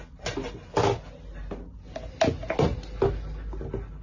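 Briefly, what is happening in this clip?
Red silicone spatula and immersion blender knocking and scraping against a plastic jug of thick truffle filling: a series of short scrapes and knocks.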